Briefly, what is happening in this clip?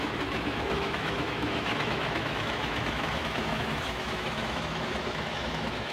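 Märklin H0 model trains running on metal M-track: a steady rattle and clatter of wheels over the pressed-steel track with the hum of the locomotive motors.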